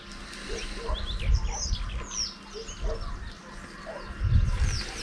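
Small birds in the reeds chirping and calling over and over in short, high, quick notes, with a low rumble twice, near the middle and near the end.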